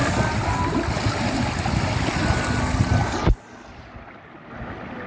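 Water splashing and rushing against the side of a small fishing boat, a steady noisy wash. About three and a half seconds in a single sharp knock cuts it off, and a much quieter wash of water follows.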